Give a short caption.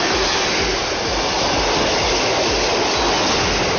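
Container freight train passing close at speed: a loud, steady rush and rumble of steel wheels on the rails with a fast, regular clatter from the wagons.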